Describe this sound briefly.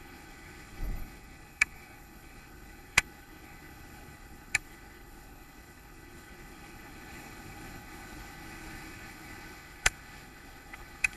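Steady rush of wind over the camera's microphone in paraglider flight.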